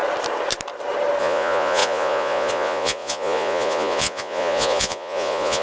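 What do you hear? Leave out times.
Manual Arrow staple gun driving staples through vinyl into a plywood seat base: about a dozen sharp snaps at irregular intervals, over a steady hum.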